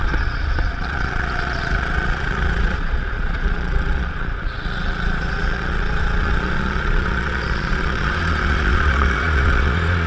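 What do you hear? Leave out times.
Go-kart engine running continuously as the kart laps an indoor track, heard from an onboard camera.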